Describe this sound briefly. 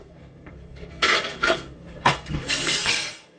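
Dishes and cutlery clinking and knocking in a kitchen: a string of sharp clinks.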